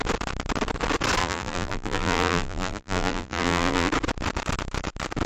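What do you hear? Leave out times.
KTM dirt bike engine revving hard under load on a steep off-road climb, its pitch rising and falling with the throttle. Heard very loud and distorted through the on-board camera's microphone, with wind buffeting and frequent brief drop-outs.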